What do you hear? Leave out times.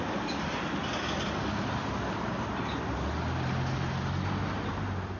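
Road traffic at an intersection, with a city bus pulling away.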